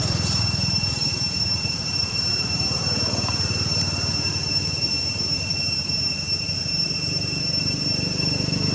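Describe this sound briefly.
Steady, high-pitched insect drone, two even tones held without a break, over a faint outdoor hiss.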